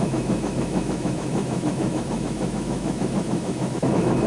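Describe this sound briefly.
A vehicle engine running steadily.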